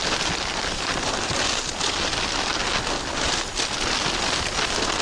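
Dry reeds and grass rustling and crackling close by, as someone moves through them: an irregular stream of small crackles and swishes.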